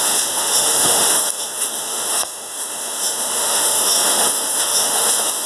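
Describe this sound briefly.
Heavy rain falling, a steady dense hiss with many small drop impacts.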